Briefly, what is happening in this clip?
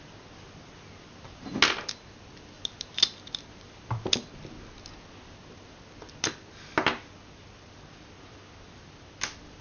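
Small metal parts and the metal frame of a Hi-Capa 3.8 airsoft pistol clicking and clinking as they are handled and fitted.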